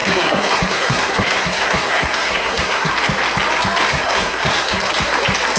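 Congregation clapping their hands in praise, faint, with a fast steady clapping beat of about five claps a second over the general applause.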